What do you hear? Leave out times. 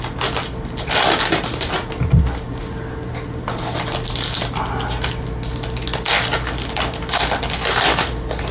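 Foil trading-card pack wrappers crinkling and cards being handled and flicked through, as soft scattered rustles and clicks. A faint steady hum runs underneath.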